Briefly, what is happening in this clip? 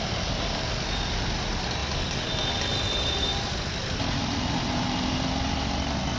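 Road traffic: a steady low engine rumble.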